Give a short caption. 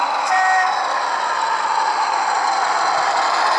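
Sound-fitted Bachmann Class 40 model locomotive playing its ESU LokSound diesel engine sound through two 27 mm speakers, growing louder as it approaches.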